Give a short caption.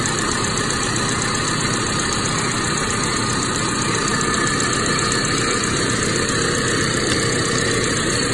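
Ford Bronco's 2.3-litre turbocharged four-cylinder engine idling steadily, heard from the open engine bay.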